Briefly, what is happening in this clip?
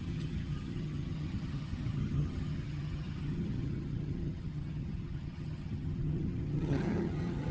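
Toyota Celica ST205's turbocharged 3S-GTE four-cylinder engine and its freshly repaired exhaust, heard from inside the cabin while driving in slow traffic: a steady low drone that rises and falls with engine speed.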